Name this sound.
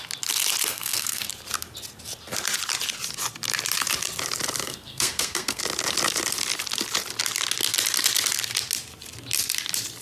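candy wrapper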